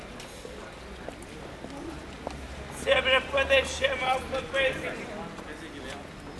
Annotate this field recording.
man with two wooden sticks moves arduously and slow along the street